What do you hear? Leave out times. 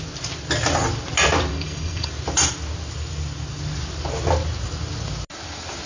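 Steel spoon stirring and scraping mutton pieces in a stainless steel pan, with several sharp clinks of spoon on metal, over a soft sizzle of the meat frying in oil.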